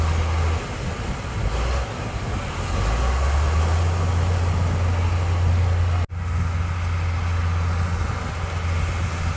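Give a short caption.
Crawler bulldozer's diesel engine running under load as it pushes soil, a steady low drone.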